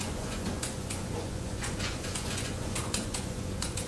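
Scattered faint, sharp clicks at irregular intervals over a low, steady room hum while agreement papers are being signed.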